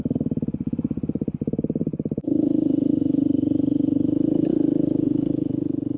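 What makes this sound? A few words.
motorcycle engine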